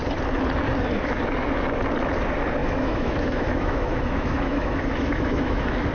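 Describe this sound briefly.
Wind rushing over an action camera's microphone, mixed with mountain-bike tyres rolling over dry dirt and rock on a downhill descent.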